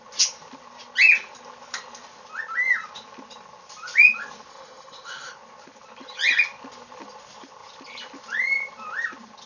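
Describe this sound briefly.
Cockatiel chirping.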